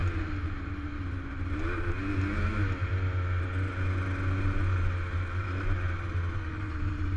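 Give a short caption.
Dirt bike engine running at a steady riding speed.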